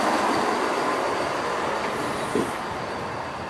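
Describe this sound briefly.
Chiltern Railways diesel multiple unit running past close by, its engines and wheels loud.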